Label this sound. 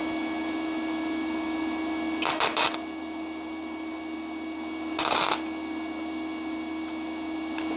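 welding arc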